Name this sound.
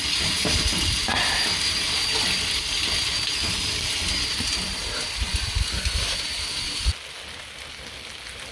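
sizzling food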